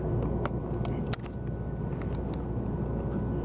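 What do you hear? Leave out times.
Steady low rumble of a 300 Series Shinkansen running, heard inside the passenger car, with a scattering of sharp clicks and knocks as a seatback tray table is unlatched and folded out.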